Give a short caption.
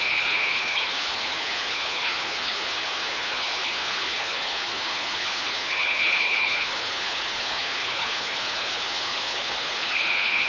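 Steady rain falling during a thunderstorm, an even hiss.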